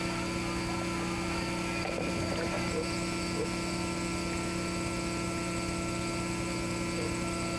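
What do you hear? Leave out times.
Steady electrical hum on an old camcorder soundtrack.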